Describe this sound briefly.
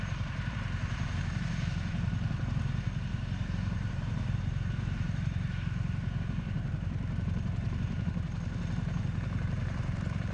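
Boeing CH-47F Chinook on the ground with both tandem rotors turning and its two T55 turboshaft engines running. A loud, steady low drone with a thin, even high whine above it.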